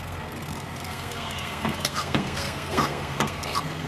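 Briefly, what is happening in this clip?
An engine running steadily under loud rushing noise.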